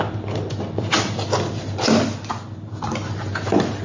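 Corrugated cardboard box lid being pried open and lifted by hand: rustling and scraping of cardboard with a few sharp clicks and scrapes as the flaps come free.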